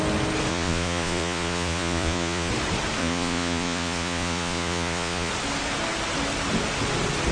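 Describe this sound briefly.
Rain falling steadily.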